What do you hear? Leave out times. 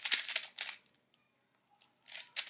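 Thunderclap 3x3 speedcube being turned fast during a solve: quick runs of plastic clicking turns.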